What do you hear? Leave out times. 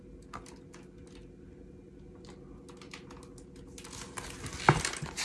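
Handling of a picture book: faint scattered ticks and rustles.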